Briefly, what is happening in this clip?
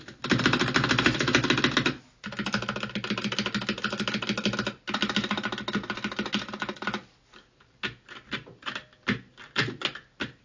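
Keychron K6 mechanical keyboard with Gateron G Pro Red linear switches.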